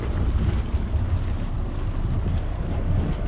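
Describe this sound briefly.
Wind buffeting the microphone, a steady low rumble with a hiss over it.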